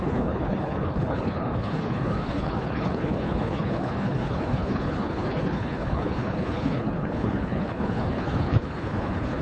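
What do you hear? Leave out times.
Steady rumble of jet airliner engines running on the runway as the jet lines up for takeoff.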